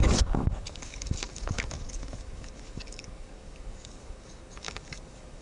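Unboxing handling of packaging and small items: a loud rustle in the first half-second, then scattered clicks and light taps.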